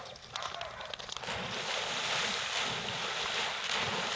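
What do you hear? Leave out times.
Dogs swimming and splashing in pond water, a continuous sloshing with many small splashes.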